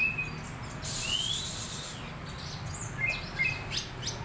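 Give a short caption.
Caged songbirds calling.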